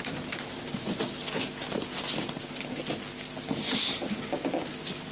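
Large paper display boards being handled: rustling and light scattered knocks as a panel is slid out and lifted up, with two brief louder rustles a couple of seconds in and about four seconds in.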